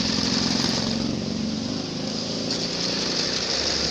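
Toyota home electric sewing machine running steadily at speed, stitching through denim: a motor whir with fast needle ticking.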